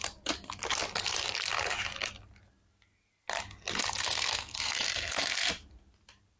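A plastic foil lollipop wrapper crinkling and crackling as it is handled and pulled off the lollipop, in two spells with a short gap about halfway through.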